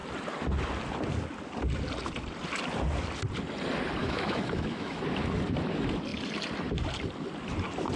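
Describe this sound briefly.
Water lapping and splashing against a plastic pedal kayak's hull as it moves along, with wind buffeting the microphone.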